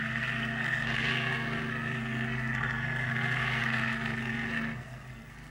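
The ship's whistle of the RMS Lady of Mann sounding one long, deep blast over a low steady hum. The blast fades out about five seconds in.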